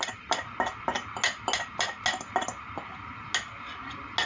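A metal fork clinking and scraping against a ceramic bowl while the last of the beaten egg is scraped out into the frying pan: quick clicks at about three or four a second, a short pause, then a few more near the end.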